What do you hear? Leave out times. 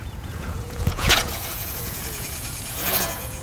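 A carp rod being cast.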